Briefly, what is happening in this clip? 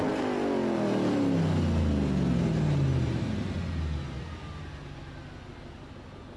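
Car engine revving.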